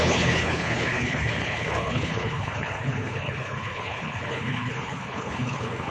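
Night street traffic: a passing motor vehicle's engine hum fades away over the first couple of seconds, leaving a steady background noise of the street.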